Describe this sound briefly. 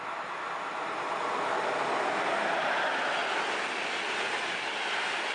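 A passenger train hauled by a ČD class 380 (Škoda 109E) electric locomotive runs through a station. The sound of the train on the rails builds as it approaches, stays loud as the coaches pass.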